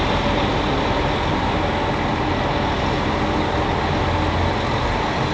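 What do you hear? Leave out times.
Steady running hum of electric trains.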